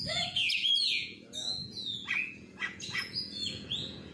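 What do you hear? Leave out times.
Oriental magpie-robin (kacer) singing: a fast, varied run of chirps and sweeping whistled notes.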